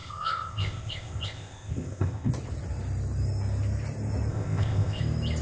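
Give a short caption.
Bird calling in the background.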